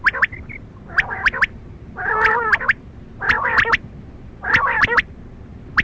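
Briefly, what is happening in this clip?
Quail calls (batair), the kind played as a hunting lure.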